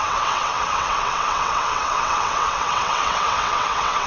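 Hot air rework station blowing steadily: an even rush of air with a fan whine running through it.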